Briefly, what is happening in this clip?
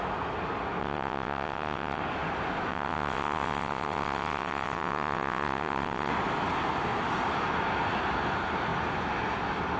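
Airbus A318 jet engines running at taxi thrust as the airliner rolls by: a steady rushing noise that swells a little now and then.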